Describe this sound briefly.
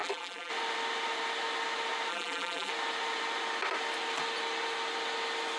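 Galaxy 98VHP CB radio's receiver playing a steady tone over hiss during a receive sensitivity check.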